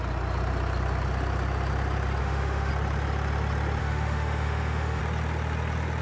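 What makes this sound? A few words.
engine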